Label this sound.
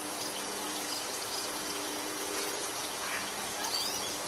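water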